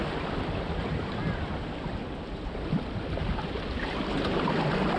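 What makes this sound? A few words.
sea waves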